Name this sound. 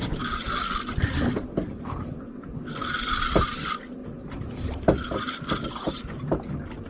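fishing reel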